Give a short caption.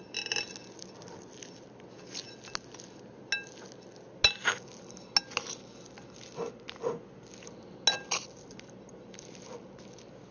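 Close-up eating utensil clicking and scraping against a dish while digging into a taco bowl.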